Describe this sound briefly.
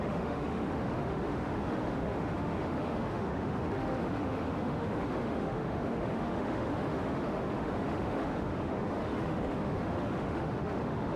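Loud, steady in-flight rush picked up by an action camera riding on an EasyStar RC model plane, made by airflow over the airframe and camera.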